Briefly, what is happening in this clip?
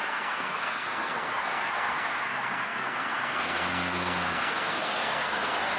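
Heavy trucks and other vehicles passing close by on a highway: continuous diesel engine and tyre noise.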